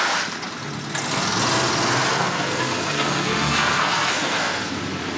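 A car's engine revving hard as it swerves, with its tyres hissing and skidding through slush on a wet road. The noise swells and eases several times.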